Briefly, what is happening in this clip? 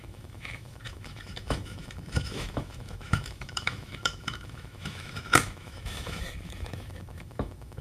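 Gloved hands working thin picture-hanging wire through a metal D-ring on a wooden canvas frame.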